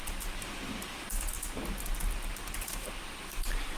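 Typing on a computer keyboard: a scattering of irregular key clicks.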